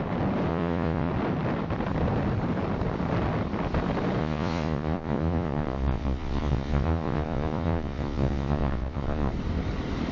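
Steady wind rumble on a phone's microphone from travelling along a road, with the vehicle's running noise underneath.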